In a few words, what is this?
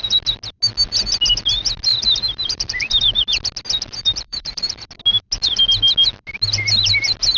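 birds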